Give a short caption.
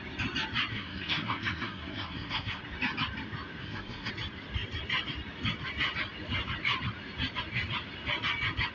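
A long string of Indian Railways BOXN open-top freight wagons rolling past close by: a continuous clatter of steel wheels on the rails, with a high metallic squeal running through it.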